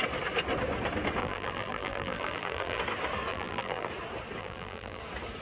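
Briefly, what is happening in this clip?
Shantui crawler bulldozer's diesel engine working under load, with a dense mechanical clatter.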